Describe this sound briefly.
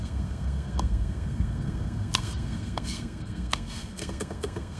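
Scattered computer mouse clicks, single and in small quick runs, over a low room hum.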